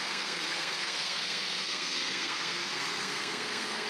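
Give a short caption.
A pack of stock cars racing around an oval track: several engines running together in a steady loud din, their revs rising and falling.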